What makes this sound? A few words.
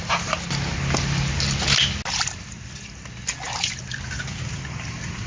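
running water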